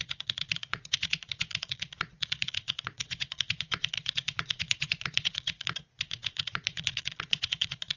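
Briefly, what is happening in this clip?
NEO80 mechanical keyboard being typed on steadily: a fast, continuous stream of keystroke clacks from Gateron sample switches in an aluminium plate on gasket-jacket mounts, with no foam inside the case. There are a few brief pauses in the typing.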